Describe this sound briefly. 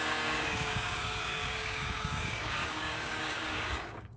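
Small electric motor of a toy RC boat whining steadily as it drives through the water.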